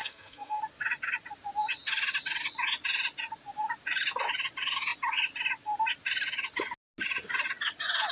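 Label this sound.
animal calls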